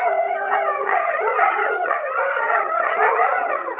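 Huskies howling together, several long wavering howls overlapping and gliding up and down in pitch, the 'singing' or 'talking' of huskies.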